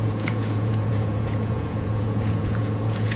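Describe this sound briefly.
A steady low hum fills the room.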